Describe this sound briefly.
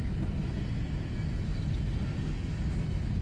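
Empty BNSF coal train rolling past: a steady, loud rumble and clatter of freight cars on the rails. Faint high tones come and go.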